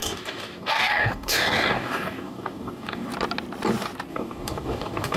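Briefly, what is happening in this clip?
Handling noise from a handheld camera being picked up and carried.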